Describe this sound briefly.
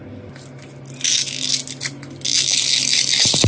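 Small clicks, taps and scrapes of tools and parts being handled on a smartphone under repair.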